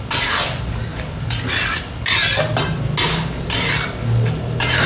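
Metal spatula scraping and stirring a thick mixture of kikil and green chilies in a metal wok, in about seven separate short scrapes.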